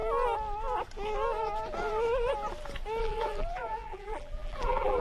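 Several newborn Weimaraner puppies crying, squealing and whining almost without pause, their thin, wavering cries overlapping.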